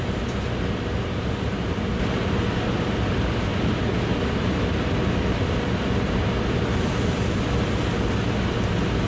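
A steady rushing noise with a low hum.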